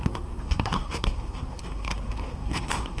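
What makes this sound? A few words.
chocolate chips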